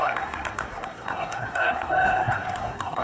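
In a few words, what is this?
whistle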